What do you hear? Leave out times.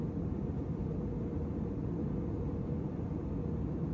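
Steady cabin noise of an Airbus A320neo in flight: engine and airflow rush, deep and constant, with no change in level.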